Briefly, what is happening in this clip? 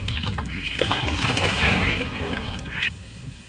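Canoe paddling: water trickling and splashing off the paddle.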